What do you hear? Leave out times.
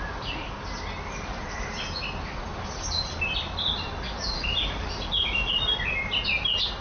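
Small songbirds singing in rapid, high, twittering phrases in three bouts.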